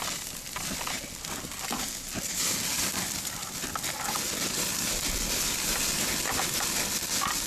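Tomahawk steak sizzling over hot charcoal while being basted with melted garlic butter: a steady hiss with scattered crackles and pops.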